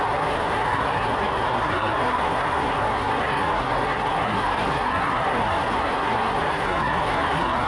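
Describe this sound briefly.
Cessna 172 in level flight: its engine and propeller running steadily under loud rushing airflow, heard by a camera mounted outside the aircraft, with no change in pitch or level.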